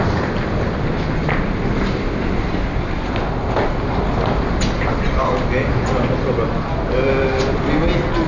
München-Flughafen, Germany - Walking in the airport
Walking in the airport